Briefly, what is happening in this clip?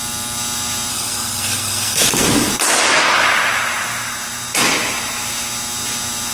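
Fastpitch softball pitches.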